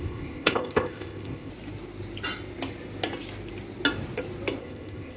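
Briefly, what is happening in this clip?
Beef liver cooking in a frying pan, sizzling steadily in spiced oil and a little hot water, while a utensil stirs it with about a dozen irregular scrapes and knocks against the pan.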